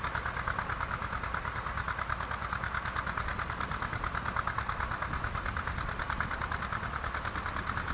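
Small tractor engine running steadily under load with a fast, even pulsing beat as it pulls a horse-drawn potato digger through the row.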